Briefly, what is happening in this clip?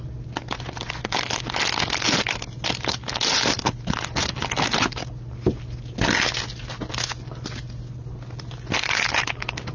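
Cellophane wrappers of trading-card cello packs being cut open and handled: irregular bursts of plastic crinkling and tearing, some in quick clusters. A faint steady low hum runs underneath.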